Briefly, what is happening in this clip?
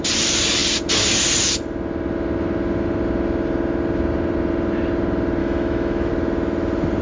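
Paint being sprayed in repeated bursts of hiss.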